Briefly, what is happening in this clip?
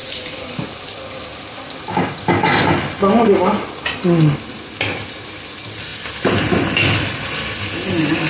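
Sliced onions frying in hot oil in a wok, sizzling, with a wooden spatula stirring them and scraping and knocking against the pan.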